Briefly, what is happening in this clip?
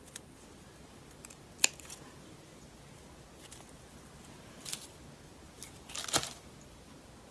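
Scissors snipping pieces out of pale fabric: faint, short, irregular snips and clicks.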